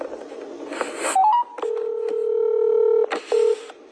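Telephone call tones. A quick rising run of short beeps is followed by a long, low, buzzy tone and one short repeat of it, the sound of a call being placed and ringing through on the line.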